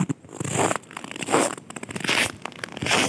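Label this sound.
footsteps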